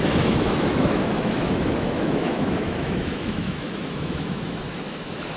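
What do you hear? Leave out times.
Sea surf washing in around the legs in shallow water, swelling and easing as each wave runs in and draws back, with wind buffeting the microphone.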